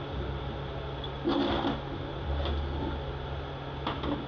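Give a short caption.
Steady low workshop hum.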